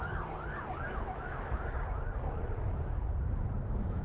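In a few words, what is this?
siren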